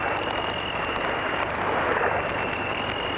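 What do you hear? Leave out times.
Crickets trilling in one continuous high, slightly wavering trill that breaks off briefly a few times, over crackling from a campfire and the hiss and hum of an old film soundtrack.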